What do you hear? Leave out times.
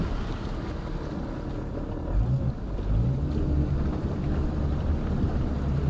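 Jeep Cherokee XJ's engine running under light throttle as it wades slowly through deep water, heard from inside the cab over a rushing wash of water.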